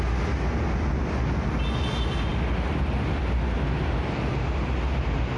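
Steady low rumble of road traffic and motorbikes at a railway level crossing, with a short high-pitched beep about one and a half seconds in.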